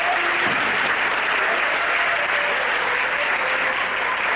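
Audience applauding steadily, a long unbroken round of clapping for a contestant.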